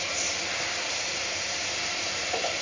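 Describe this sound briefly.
Guar beans (cluster beans) sizzling with a steady hiss in a pot over a gas flame, while a steel spoon scrapes the pot to serve them.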